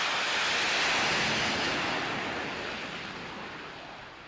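Loud rushing jet-engine noise from a pair of Su-25 attack jets at takeoff power on their takeoff run. It is loudest about a second in, then fades as they pull away down the runway.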